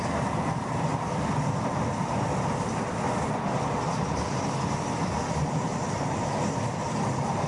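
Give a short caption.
Tyne and Wear Metro Metrocar running at speed, heard from inside the carriage: a continuous loud rumble of wheels and running gear with a faint steady hum.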